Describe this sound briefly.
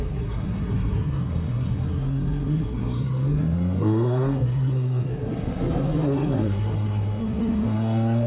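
2021 Yamaha MT-09's 890 cc three-cylinder engine through an Akrapovic exhaust, on the move. It pulls up through the gears.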